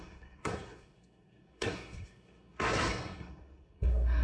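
Three hard knocks about a second apart, each dying away quickly: a hard pizza being banged against a frying pan.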